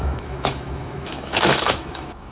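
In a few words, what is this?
clicks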